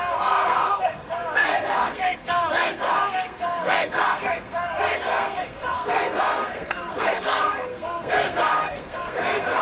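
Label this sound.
team chant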